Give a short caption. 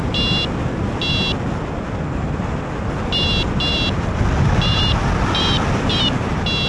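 Rushing airflow on the microphone of a paraglider in flight, with two louder gusts. Above it a phone vario app beeps in short high tones.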